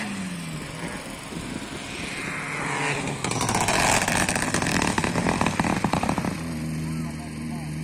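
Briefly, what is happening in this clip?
Rally cars passing at speed on a tarmac stage, engines revving hard.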